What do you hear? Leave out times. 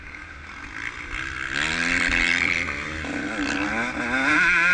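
Yamaha YZ125 two-stroke single-cylinder dirt bike engine revving hard under load, its pitch wavering up and down as the throttle works.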